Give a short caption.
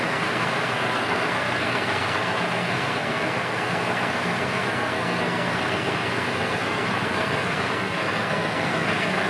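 Balboa Island ferry's engine running steadily, a low drone with a slight swell late on.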